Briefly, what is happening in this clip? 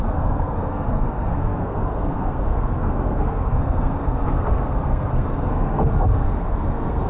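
Steady low rumble of a car driving on a city road.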